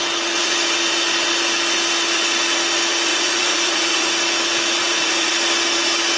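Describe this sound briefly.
Bee vacuum running steadily, a motor hum with a constant pitch and a few brief dips in loudness, as its PVC nozzle sucks honey bees off their comb during a colony removal.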